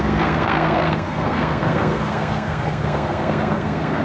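AH-64 Apache attack helicopter flying past, its rotor blades chopping rapidly over the steady hum of its twin turboshaft engines.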